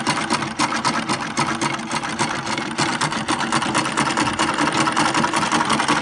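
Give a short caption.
Vintage Butterfly domestic sewing machine stitching through a scrap of cloth.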